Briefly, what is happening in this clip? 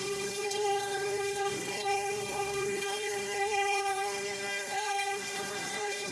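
Four-spindle CNC router with four rotary axes carving bars turning in its chucks: a steady, high-pitched spindle whine over a constant hiss of cutting.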